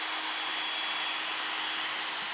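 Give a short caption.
Battery-powered drill spinning a household washing brush against a wall, scrubbing off grease with bleach and hot water.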